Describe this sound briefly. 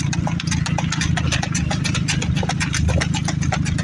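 Quick, even hoofbeats of a keg-shod stallion singlefooting on a gravel road, the four-beat gait of the breed. Under them runs the low, steady hum of a car engine keeping pace alongside, its pitch shifting now and then.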